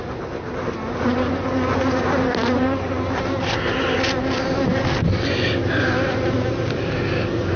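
Honey bees buzzing in a steady hum over an open hive box, with two sharp knocks about two and a half and five seconds in.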